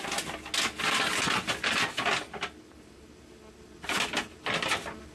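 Paper crackling and rustling as a letter is handled and unfolded from its envelope: a run of quick crinkles, a pause of about a second, then a few more.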